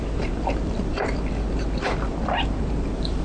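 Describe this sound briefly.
Close-miked chewing of spicy stir-fried ramen noodles: soft wet mouth smacks and clicks.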